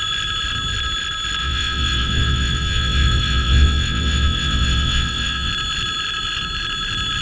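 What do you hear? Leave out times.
Level-crossing warning bell ringing continuously and evenly, the signal of an approaching train.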